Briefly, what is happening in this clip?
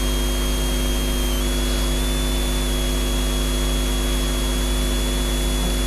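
Steady electrical mains hum: a constant low tone with a stack of higher overtones.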